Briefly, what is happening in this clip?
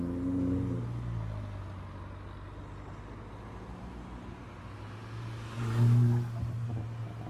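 Tuned hatchback cars accelerating hard away one after another, engines revving up through the gears.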